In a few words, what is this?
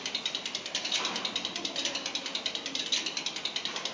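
mechanism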